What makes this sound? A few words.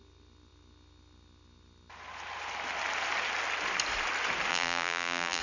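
applause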